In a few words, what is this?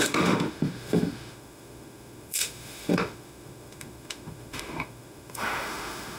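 padlock parts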